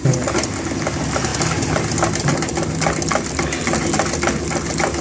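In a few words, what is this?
electric whisk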